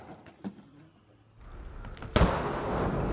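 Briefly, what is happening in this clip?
Sledgehammer smashing a watermelon on a board atop a steel drum.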